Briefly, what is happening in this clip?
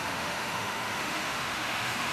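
Amtrak California bilevel passenger train pulling out and accelerating past, its whine rising steadily in pitch.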